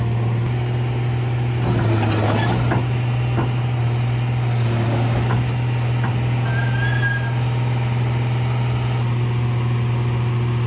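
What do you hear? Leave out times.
Caterpillar tracked excavator's diesel engine running with a steady low drone as the machine tracks up onto a lowboy trailer.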